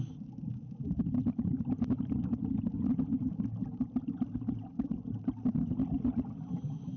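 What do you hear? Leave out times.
Underwater sound picked up through a camera housing.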